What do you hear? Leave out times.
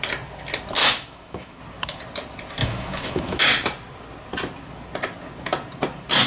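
Plastic K'nex rods and connectors clicking as they are snapped together and handled on a wooden tabletop.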